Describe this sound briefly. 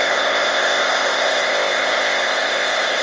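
Handheld heat embossing tool blowing hot air steadily, a hair-dryer-like rush, as it melts embossing powder on a stamped paper sentiment.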